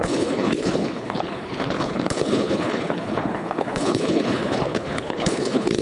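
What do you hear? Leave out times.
Aerial fireworks bursting overhead in rapid succession: a dense, continuous run of bangs and crackling.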